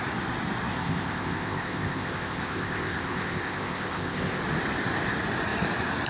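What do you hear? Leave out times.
Ocean surf breaking and washing up onto a sand beach, a steady rushing wash of waves, with wind rumbling on the microphone.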